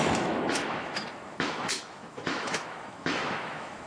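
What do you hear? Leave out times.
Gunshots from other shooters on a busy range.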